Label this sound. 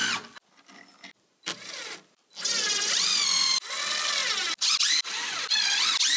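drill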